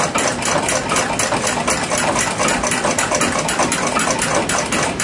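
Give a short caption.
Ansonia crystal regulator clock ticking steadily and evenly, its open Brocot escapement beating in regular time: the movement is running well after cleaning and oiling.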